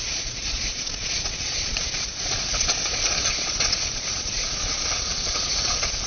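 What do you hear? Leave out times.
Daytime insect chorus buzzing at a high pitch.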